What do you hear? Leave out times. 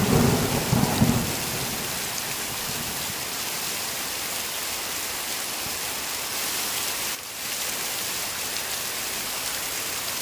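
Heavy rain falling steadily.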